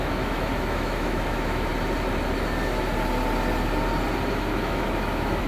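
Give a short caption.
Cat 140M motor grader's diesel engine running steadily while the freshly rebuilt steering is worked, with a thin steady whine above the engine that wavers a little in pitch.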